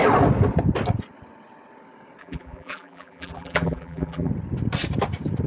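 DeWalt sliding miter saw cutting through a wooden strip, a loud burst that fades over about a second and a half. It is followed by scattered clicks and knocks as the board is slid along the saw table into place.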